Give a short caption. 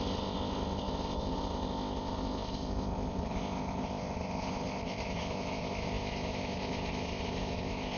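Mazda 787B race car's four-rotor rotary engine idling steadily and loudly.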